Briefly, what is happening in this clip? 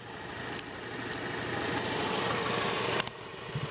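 Honda Zoomer-X scooter's single-cylinder engine idling with a fast, steady clicking from the valve train: loose valve tappets, the sign that the valve clearance needs adjusting.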